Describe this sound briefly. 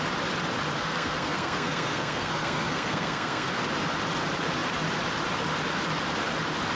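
Mountain stream running over rocks.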